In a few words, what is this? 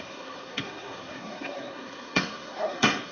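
hammer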